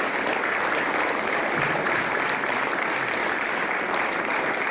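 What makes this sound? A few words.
audience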